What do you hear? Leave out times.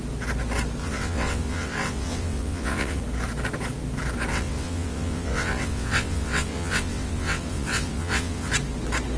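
Extra-fine nib of a Faber-Castell Hexo fountain pen scratching across paper in many short, quick strokes.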